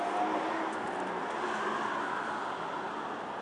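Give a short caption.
Street traffic: a car driving past on the road.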